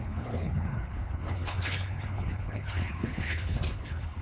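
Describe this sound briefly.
Metal transmission parts clinking and clattering as they are handled and fitted into an aluminium CVT case.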